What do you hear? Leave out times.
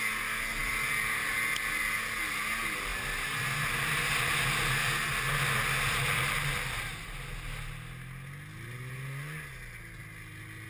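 Snowmobile engine revving up and down with the throttle.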